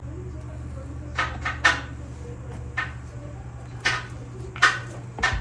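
A knife prying half-frozen paste cubes out of a silicone ice-cube tray on a stone counter: about six short clicks and taps, spaced irregularly, over a low steady hum.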